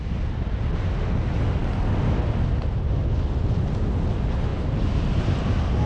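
Wind buffeting the microphone, a steady loud rush strongest in the low end, as in paraglider flight. Near the end a paragliding variometer starts beeping in short, evenly spaced beeps.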